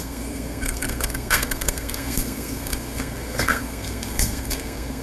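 Kitchen scissors snipping a fabric ribbon: a few faint, sharp clicks of the blades, irregularly spaced.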